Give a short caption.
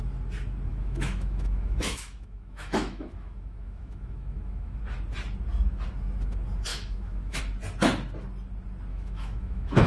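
Sharp slaps at irregular intervals, in short clusters, from a person practising silat hand and footwork movements, over a steady low hum.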